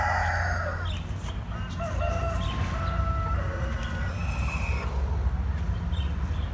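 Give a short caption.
Roosters crowing.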